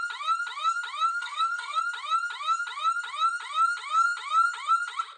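A 5-inch, 12-volt, 115 dB horn alarm siren sounding its cycling tone: a rapid repeating whoop, each a quick rise and fall in pitch, about three a second. It cuts off abruptly just before the end.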